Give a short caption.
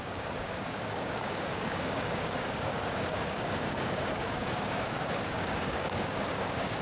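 Outdoor ambience of a steady hiss with a fast, even, high-pitched chirping like a cricket.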